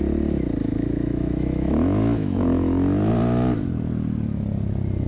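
KTM 450 EXC-R dirt bike's single-cylinder four-stroke engine running on the move. It revs up about two seconds in, dips briefly and holds higher revs. A little after halfway it drops back as the throttle is closed.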